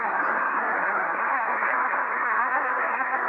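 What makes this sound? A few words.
noise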